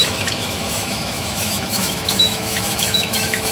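Wire whisk stirring béchamel in a stainless steel saucepan, the tines scraping and clinking lightly against the metal pan with brief ringing tones.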